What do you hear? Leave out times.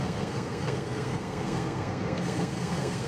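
CO2 laser cutting machine running, its fans and air giving a steady, even low hum with a rush of air.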